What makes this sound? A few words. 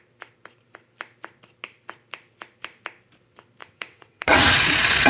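chopping and frying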